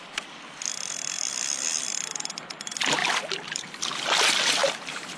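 A spinning reel wound in with a steady whir, then water splashing as a small snapper thrashes at the surface beside a kayak and is let go. A few sharp clicks come near the end.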